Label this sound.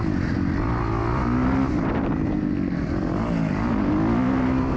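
dirt bike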